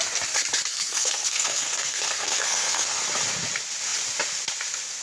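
Dense crackling and snapping of breaking branches and bamboo as a felled tree crashes down through the undergrowth, dying away near the end.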